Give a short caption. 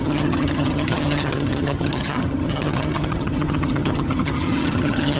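Garbage truck running, with a steady whine and scattered knocks and rattles throughout.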